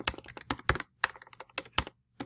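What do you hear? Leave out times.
Typing on a computer keyboard: quick runs of keystrokes with short pauses between them.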